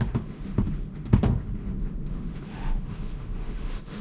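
A boat's cockpit hatch being lowered and closed, with several short knocks and bumps as it comes down and settles shut, the loudest about one and a half seconds in.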